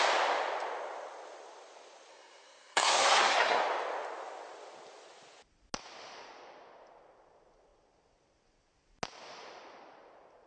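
Glock 43 subcompact 9mm pistol firing single shots, three of them about three seconds apart, each sharp crack trailing off slowly over a couple of seconds.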